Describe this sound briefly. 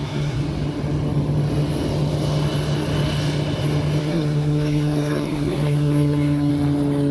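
Air Tractor agricultural plane taking off: its engine and propeller run at full power as it rolls past, and the drone's pitch slides steadily lower as it passes and climbs away.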